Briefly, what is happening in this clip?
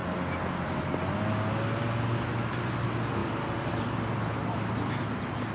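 Outdoor city ambience.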